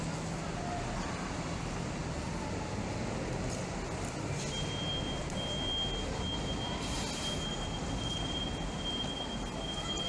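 Steady city-street ambience: a noise bed of traffic and passers-by, with a thin, steady high tone that starts about halfway through.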